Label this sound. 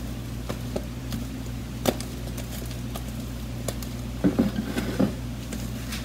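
slime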